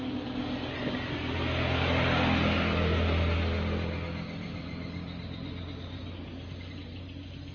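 A motor vehicle passing by: its engine hum builds over the first couple of seconds, peaks around three seconds in, then fades away.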